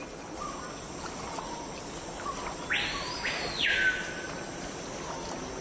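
Forest insects keeping up a steady high drone, with a harsh buzz about a second long starting about three seconds in.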